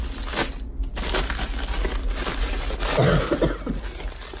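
Clear plastic shrink-wrap crinkling and tearing as it is peeled off a cardboard box, with a few sharp rustles in the first second. A short vocal sound about three seconds in.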